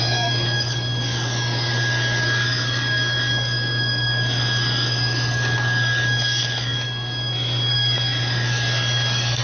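SawStop table saw running, its blade ripping a narrow strip off a sheet of 1/8-inch Baltic birch plywood: a steady high whine over the motor's hum, with the rasp of the cut.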